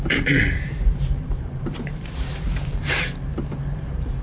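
Computer mouse clicking on a web page button: two sharp clicks shortly after the start, then fainter ticks near the end. A short sniff about three seconds in, over a low steady hum.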